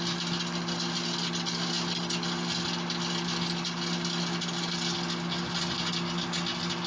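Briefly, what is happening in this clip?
Microwave oven running with a steady hum, over a continuous dense crackle from a de-glassed 12W6 vacuum tube arcing and burning inside it.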